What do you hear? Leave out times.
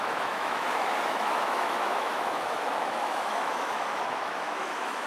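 Steady rushing noise of city street traffic.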